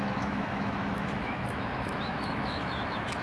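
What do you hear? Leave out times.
Outdoor ambience.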